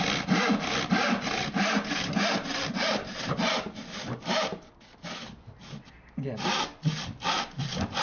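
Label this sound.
hand saw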